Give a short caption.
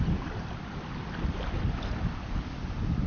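Wind buffeting a handheld camera's microphone, an uneven low rumble.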